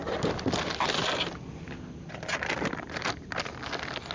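Plastic packages of soft-plastic fishing lures crinkling and rustling as they are grabbed and lifted out of a storage tub by hand, in several bursts.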